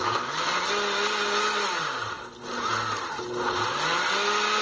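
Countertop electric blender running, grinding boiled tomatoes and chiles with garlic, onion and cilantro, no water added, into salsa. The motor's pitch sags twice in the middle and climbs back up.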